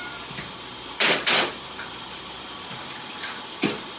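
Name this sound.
knock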